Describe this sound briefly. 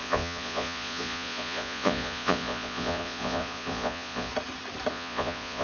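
Ground beef and onion sizzling steadily as they brown in a skillet.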